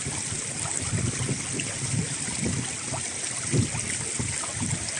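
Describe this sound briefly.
Shallow, fast-flowing stream running over pebbles: a steady rushing and trickling of water, with uneven low rumbles underneath.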